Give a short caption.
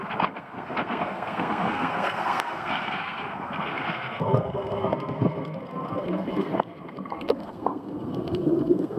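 Water noise from a camera at the waterline and under water.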